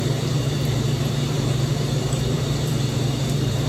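Steady low background hum with no clear eating sounds.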